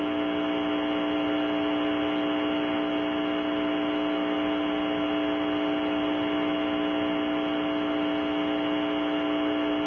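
Steady electrical hum with a few strong steady tones over hiss, on the 1968 mission-commentary audio line during a gap between call-outs. Nothing starts, stops or changes.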